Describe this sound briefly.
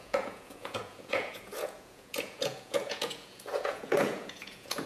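Irregular plastic clicks, taps and rattles as bulb sockets on a wiring harness are twisted and snapped into the back of a headlight assembly, with a few sharper knocks.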